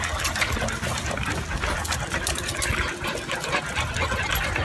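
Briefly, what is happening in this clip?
A pack of dogs on a walk panting, with many light clicks from their claws and tags on the concrete sidewalk.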